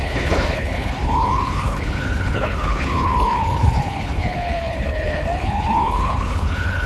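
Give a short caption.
A siren wailing.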